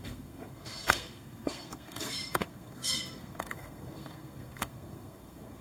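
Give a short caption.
Scattered light clicks and knocks of hands and parts being handled in a workshop.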